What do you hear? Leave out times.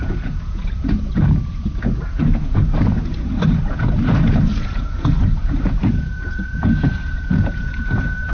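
Small waves slapping irregularly against the hull of a drifting boat, with wind buffeting the microphone. A faint high whine holds through it, stepping slightly up and down in pitch.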